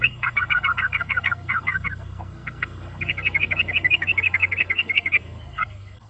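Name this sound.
bulbul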